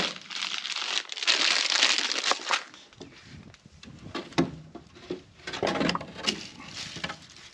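Crinkling and rustling for about three seconds as the strap hinges are handled, then scattered wooden knocks and scrapes as a glued poplar board door is lifted and set into the coop's clean-out opening.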